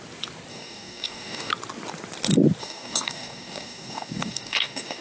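Very close-miked mouth sounds of chewing a gummy bear: scattered soft, wet clicks and smacks, with one louder thump about two seconds in.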